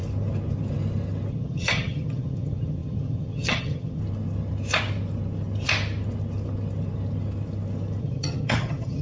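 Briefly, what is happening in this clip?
Kitchen work sounds.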